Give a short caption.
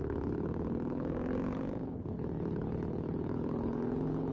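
Husqvarna Nuda 900 parallel-twin motorcycle engine ridden hard in traffic, heard from the rider's position. The revs climb and fall again and again as it accelerates through the gears, with brief sharp breaks at the shifts.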